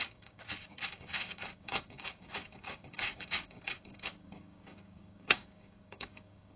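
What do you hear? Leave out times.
Ratchet wrench clicking faintly in quick, irregular runs as the fog lamp's mounting nut is tightened.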